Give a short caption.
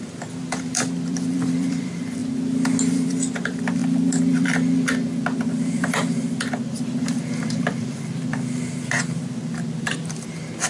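Scattered small metal clicks and taps of a T-wrench turning a chainsaw's chain-tensioning screw and handling the chain and guide bar, over a faint low hum.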